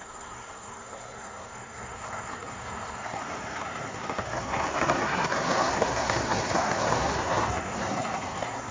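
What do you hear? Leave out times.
Insects droning steadily at one high pitch.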